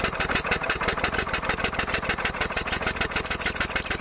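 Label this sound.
car engine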